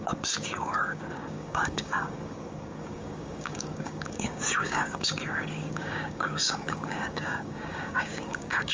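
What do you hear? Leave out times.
A person whispering softly, with scattered short mouth clicks and chewing sounds.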